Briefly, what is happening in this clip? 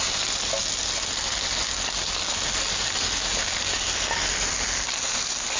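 Diced onions sizzling in hot oil on a large flat iron griddle as they are tipped in: a steady frying hiss.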